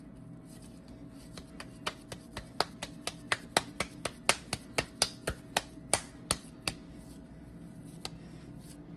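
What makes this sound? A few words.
clicks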